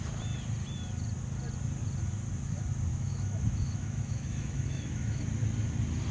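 Open-field ambience: a steady low rumble, with faint, short high chirps every second or so.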